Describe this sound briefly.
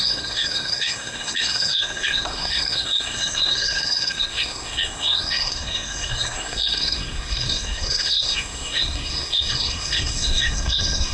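Bush ambience of insects chirping in quick repeated pulses and birds giving many short, sharp calls.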